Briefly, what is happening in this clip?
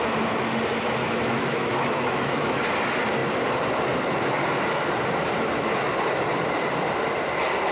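JR 205 series 600-subseries electric commuter train pulling out of a station and accelerating past, its cars rolling by close with a steady, loud running noise of wheels on rail.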